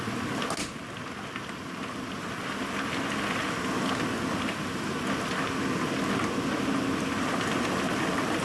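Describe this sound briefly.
Heavy rain falling steadily, with scattered drops ticking on nearby surfaces.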